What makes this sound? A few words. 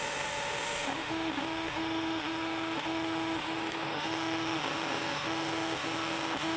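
3D printer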